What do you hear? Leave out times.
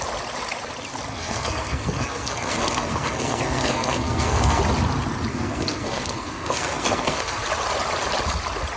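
Small lake waves lapping and splashing against shoreline rocks, with gusts of wind buffeting the microphone now and then.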